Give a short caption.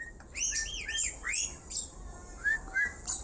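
Caged jalak hongkong (black-collared starling) singing vigorously: long runs of harsh, scratchy chattering broken by short whistled notes and quick rising whistles.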